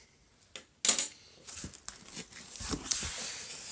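Cardboard box flaps and the packing inside being handled: a short scrape about a second in, then light rustling, scraping and small taps.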